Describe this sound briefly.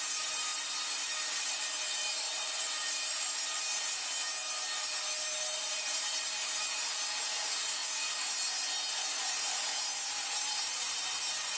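Wood being sawn: a steady, unbroken hissing noise with a faint even hum beneath it and no stroke-by-stroke rhythm.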